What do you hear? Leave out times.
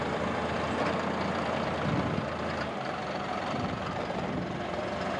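John Deere 5075E tractor's three-cylinder turbo diesel running steadily while the loader is worked and the tractor drives off.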